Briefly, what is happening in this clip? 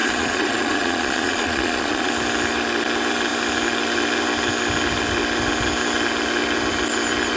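Motor of a radio-controlled model boat running with a steady pitched tone.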